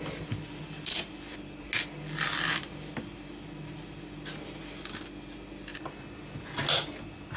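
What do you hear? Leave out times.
Kitchen knife slicing through a peeled banana onto a wooden chopping board.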